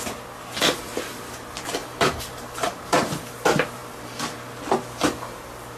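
Paper cup-ramen containers being touched and knocked on a tabletop by a hand feeling along them: a string of about eight light taps and knocks, irregularly spaced, ending about two thirds of the way through.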